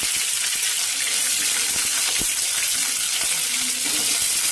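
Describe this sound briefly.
Potato pieces sizzling as they fry in hot oil in a nonstick pan: a steady high hiss.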